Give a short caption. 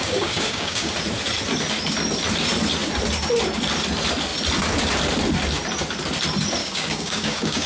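Serbian Highflyer pigeons in a loft: scattered cooing, wing flaps and scuffling about, with repeated short high chirps.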